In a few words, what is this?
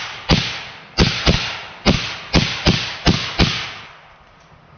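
gunshot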